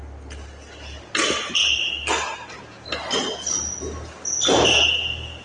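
Badminton rally: a series of sharp racket hits on the shuttlecock, irregularly spaced and echoing in a large hall, the loudest near the end, with short high squeaks of shoes on the court floor between them.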